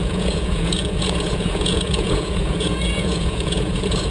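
Steady rumble of wind and tyres rolling on a dirt road, picked up by a camera mounted on a tandem mountain bike, with scattered rattling clicks from the bike.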